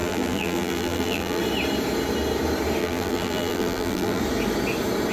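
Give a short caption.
Gas torch on a mini LPG canister burning with a steady rushing flame noise.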